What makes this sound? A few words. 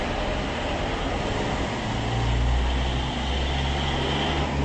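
traffic noise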